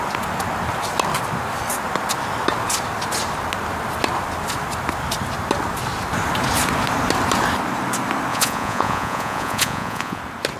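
Tennis rally: a tennis ball struck by racket strings, with sharp hits about every second and a half and fainter ball bounces and footsteps between them, over a steady background hiss. The sound fades out near the end.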